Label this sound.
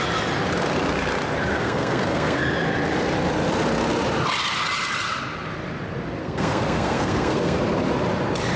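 go-kart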